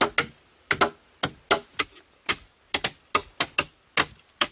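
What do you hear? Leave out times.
A blade chopping into green bamboo poles.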